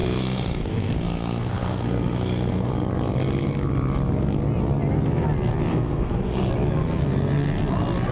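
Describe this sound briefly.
Pit bike engines racing, their pitch rising and falling over and over as the riders work the throttle, several engines overlapping.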